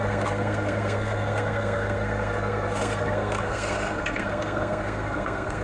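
A fishing boat's engine running steadily, with scattered knocks and clatter over it.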